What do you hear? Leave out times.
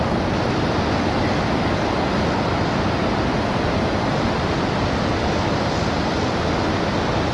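Steady, even rushing of river water, with no change in level.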